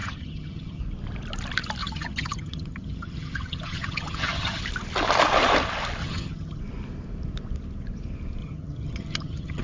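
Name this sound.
water splashing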